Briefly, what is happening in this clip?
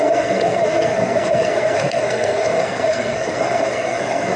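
Underwater sound with a steady hum and faint scattered clicks.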